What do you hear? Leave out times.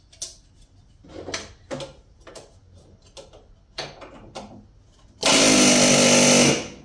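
Pneumatic rivet gun setting a blind aluminium rivet.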